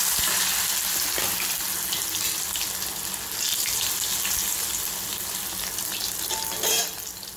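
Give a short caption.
Masala-coated potato pieces hitting hot oil in an aluminium kadai and deep-frying: a sizzle that starts suddenly and slowly eases as the pieces cook.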